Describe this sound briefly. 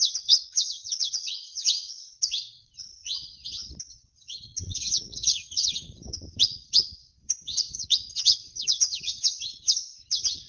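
Saffron finches chirping and singing in a continuous chorus of quick, high, trilling notes with hardly a pause.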